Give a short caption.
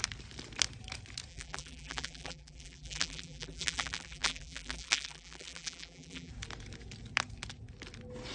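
Soft plain white gym chalk blocks being crushed and crumbled by hand: irregular sharp cracks and snaps as pieces break, between softer crunching and powdery crumbling.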